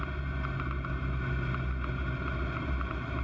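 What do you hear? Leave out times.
Dirt track stock car's engine running on track, heard from inside the cockpit.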